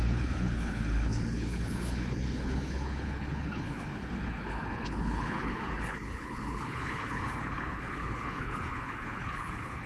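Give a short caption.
Street traffic.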